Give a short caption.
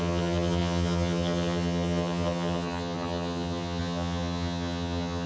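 John Deere 6430 tractor engine working a front loader.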